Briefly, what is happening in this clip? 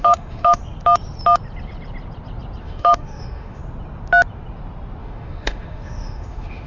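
Mobile phone keypad tones.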